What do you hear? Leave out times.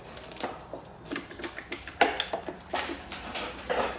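Hand work on the top end of a two-stroke dirt bike engine: irregular metallic clicks, clinks and knocks of tools and engine parts being handled and pulled loose.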